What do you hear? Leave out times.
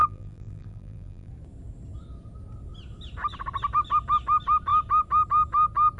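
Zebra doves (perkutut) cooing.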